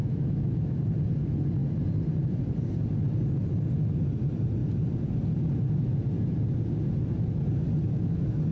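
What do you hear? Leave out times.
Steady, loud drone inside a jet airliner's cabin in flight: engine and airflow noise, strongest in a low hum.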